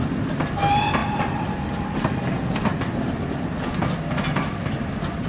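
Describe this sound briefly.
Train coaches rolling along track.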